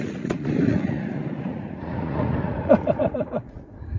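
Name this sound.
shotgun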